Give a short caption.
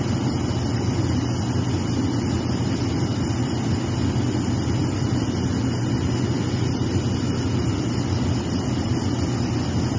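Improvised biogas flare burning at the open end of a pipe: a steady, deep rushing noise that does not change.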